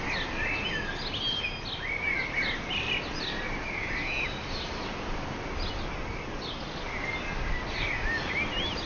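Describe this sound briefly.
Small birds chirping and twittering almost without a break, over a steady wash of gentle surf on the beach.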